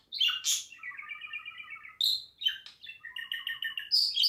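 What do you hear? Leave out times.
Budgerigar warbling: a fast, unbroken stream of chirps, clicks and short buzzy whistles.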